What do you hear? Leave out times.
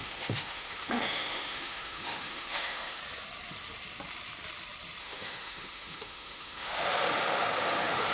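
Hot oil sizzling in a kadai as batter fritters deep-fry.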